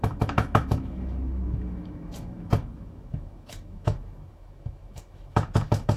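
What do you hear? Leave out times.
Wooden-mounted rubber stamp knocking against the work surface in quick runs of taps.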